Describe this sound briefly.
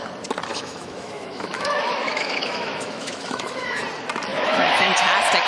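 Tennis ball struck by rackets in a doubles rally: a few sharp hits.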